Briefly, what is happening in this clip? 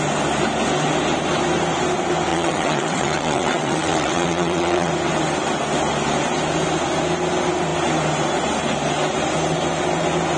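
Truck-mounted borewell drilling rig running steadily, its engine and air compressor going while air blows the drill cuttings out of the bore.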